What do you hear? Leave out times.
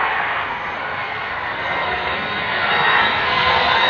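Antonov An-124's four turbofan jet engines as the freighter passes low on approach.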